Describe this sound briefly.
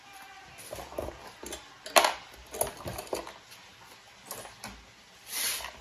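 Irregular knocks, clicks and clatter of a Consul washing machine's parts being handled and taken apart by hand.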